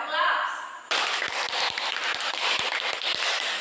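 Applause from a class of students starts suddenly about half a second in and keeps going, a dense patter with louder single hand claps standing out close to the microphone.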